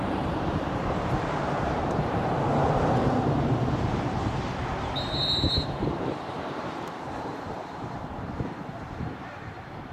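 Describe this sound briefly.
Outdoor lacrosse field ambience: wind on the microphone and spectators' voices.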